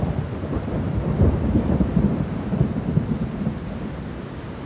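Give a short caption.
Heavy rain pouring steadily.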